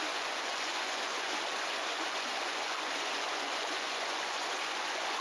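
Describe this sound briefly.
Shallow creek water running steadily over rocks in a riffle.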